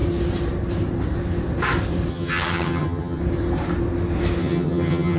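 A few brushy strokes of a broom sweeping a concrete floor, the two clearest about two seconds in, over a steady low hum.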